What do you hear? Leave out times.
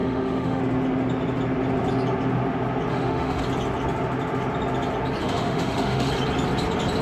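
Rear-cabin sound of a Mercedes-Benz Conecto NGT city bus under way: its turbocharged OM 936 G natural-gas (CNG) engine runs steadily with a low hum.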